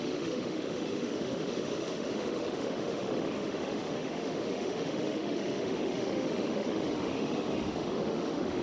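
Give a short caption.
Steady rushing of wind and breaking surf on an open beach, even and unbroken throughout.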